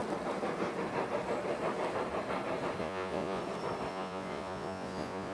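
Steam locomotive running with its passenger train, the exhaust and rolling train making a quick, even pulsing beat.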